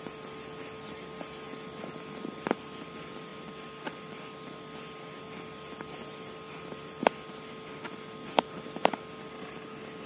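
A steady hum with about half a dozen sharp clicks scattered through it, the loudest in the second half: an egg heating in a dry iron pan over a gas flame, the egg and hot metal ticking as they heat.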